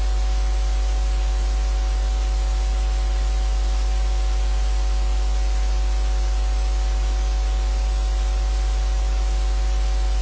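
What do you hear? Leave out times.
Steady electrical hum: a strong low drone with several fainter steady higher tones above it, unchanging throughout, over faint hiss.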